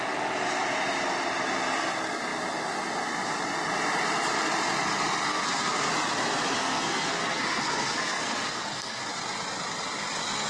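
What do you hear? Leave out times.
Street traffic.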